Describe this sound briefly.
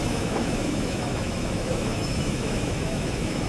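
Steady outdoor background noise, an even hiss and rumble with no distinct event.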